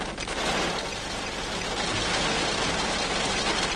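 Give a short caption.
Heavy rain falling on a vehicle, a dense steady rush of noise that starts abruptly, over a steady low rumble.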